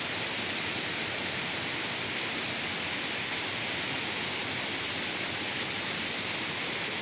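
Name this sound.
waterfall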